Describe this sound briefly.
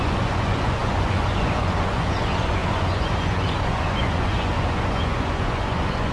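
Steady low background rumble, with faint songbird chirps and calls scattered throughout.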